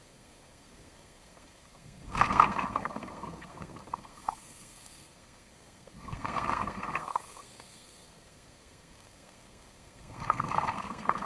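Scuba diver breathing through a regulator underwater: three bursts of exhaled bubbles about four seconds apart, each a second or two long, with a faint hiss of inhalation between them.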